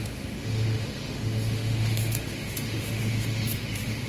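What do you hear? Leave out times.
A cat eating from a plastic bag: scattered small clicks and crinkles, over a steady low hum.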